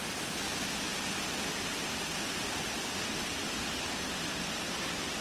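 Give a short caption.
Waterfalls pouring into plunge pools: a steady rush of falling water.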